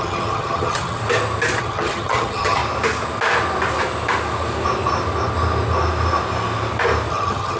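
Kitchen noise: a steady hum with a faint high whine, and a run of sharp knocks and clinks between about one and seven seconds in, the loudest about three seconds in.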